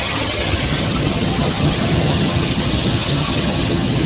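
Steam locomotive and its train passing along a station platform: a loud, steady hiss of steam over a low rumble as the carriages roll by.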